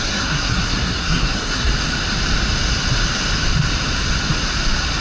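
Steady rushing of white-water rapids pouring over the brink of Horseshoe Falls, mixed with wind buffeting the microphone.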